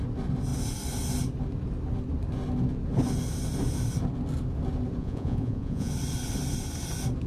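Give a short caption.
Class 122 single-car diesel railcar running slowly in the cab with a steady low rumble.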